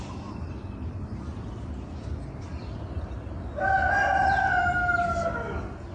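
A rooster crows once: a single long call of about two seconds, starting about four seconds in, over low steady background noise.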